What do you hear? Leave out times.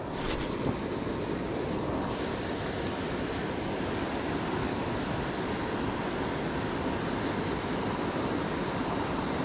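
Steady, even rush of a small waterfall pouring into a river.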